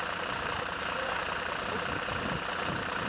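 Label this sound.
fire truck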